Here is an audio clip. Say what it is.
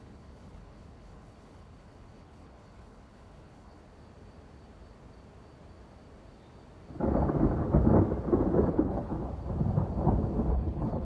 Soundscapes > Nature
Summer Thunder
The rumble of thunder followed by a thundershower. The background sound is calm at first, with summer crickets, then the rain arrives. I recorded this sound in a backyard surrounded by stone walls and pavers. * No background noise. * No reverb nor echo. * Clean sound, close range. Recorded with Iphone or Thomann micro t.bone SC 420.
ambience, ambient, blast, bolt, crickets, detonation, downpour, electricity, explosion, field-recording, flash, heat, hot, lightning, nature, outburst, rain, raining, rolling-thunder, rumble, rumbling, shower, storm, summer, thunder, thunderbolt, thunder-storm, thunderstorm, water, weather